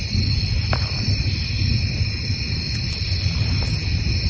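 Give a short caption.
Steady chorus of night insects, crickets or katydids, a constant high-pitched trilling, over a low rumble.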